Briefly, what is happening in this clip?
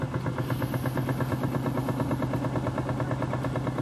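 Vintage tractor engine running steadily with a fast, even beat.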